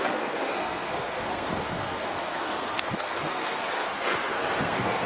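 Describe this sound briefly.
Small sea waves washing against a rocky shore, with wind buffeting the microphone.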